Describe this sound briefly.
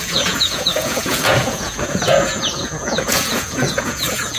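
Chickens peeping and clucking.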